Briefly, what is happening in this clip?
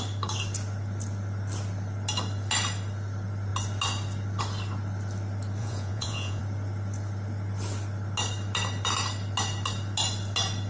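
Metal spoon clinking against a ceramic soup plate while eating, in irregular clusters of short sharp taps, over a steady low hum.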